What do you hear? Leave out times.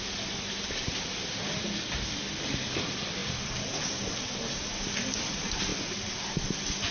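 Steady low hiss of room tone with a faint hum, broken by a few soft clicks and knocks.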